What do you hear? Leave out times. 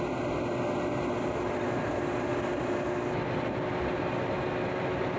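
Engine of a Uragan multiple rocket launcher truck running steadily at idle, a continuous low mechanical drone that shifts in tone several times.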